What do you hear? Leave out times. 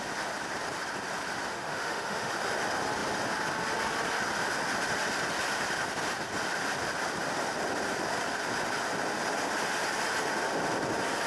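Wind rushing over the camera microphone on a Yamaha YZF600R Thundercat sportbike at motorway speed.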